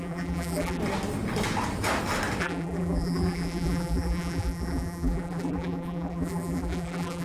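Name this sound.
surgical drill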